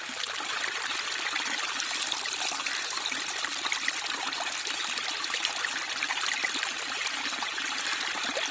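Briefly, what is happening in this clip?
Water pouring in a strong flow over a muddy edge into a pool, a steady splashing rush.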